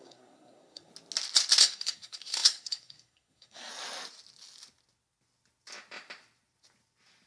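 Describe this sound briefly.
Foil crisp packet crinkling and crackling as a cat bites and claws at it, in irregular bursts of rustling with many short sharp crackles.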